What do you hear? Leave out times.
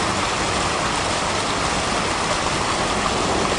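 Water rushing down a small artificial rock waterfall into a pond.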